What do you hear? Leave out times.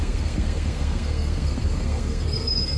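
Low, steady rumble of large diesel buses idling along the roadside.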